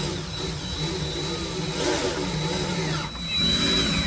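Cordless drill running as it bores holes through a vinyl lattice cap on a wooden rail, in two runs with a short pause about three seconds in.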